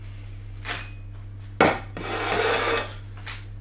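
Kitchenware being moved about on the worktop: a single sharp knock a little under two seconds in, as of the steel colander being set down, followed by about a second of scraping and rubbing.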